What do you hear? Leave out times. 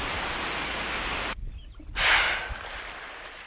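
Wind rumbling on an outdoor microphone.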